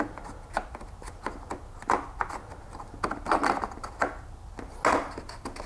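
Hands working the bulb socket out of a plastic New Edge Mustang headlight housing: irregular plastic clicks and rubbing, with one sharper click about five seconds in.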